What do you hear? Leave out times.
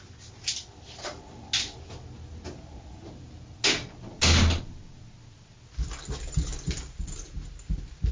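Door handled with clicks and knocks.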